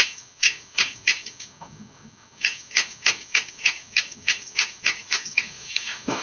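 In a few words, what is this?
scissors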